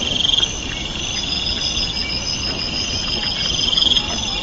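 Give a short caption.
Chorus of night-singing insects.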